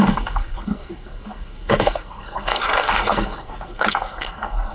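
Muddy canal water splashing and sloshing in short, irregular bursts as children wade waist-deep and move a plastic bucket through it. The sharpest splash comes about four seconds in.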